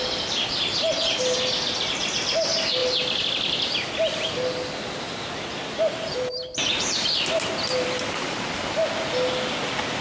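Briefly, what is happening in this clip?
Forest birdsong. A low two-note hooting call.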